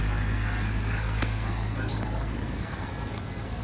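A low, steady engine hum that fades away about three seconds in, over a general outdoor background.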